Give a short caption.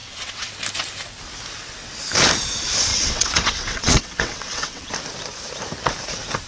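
Large banana leaves rustling and flapping as they are handled and laid out, with sharp cracks and knocks at irregular intervals.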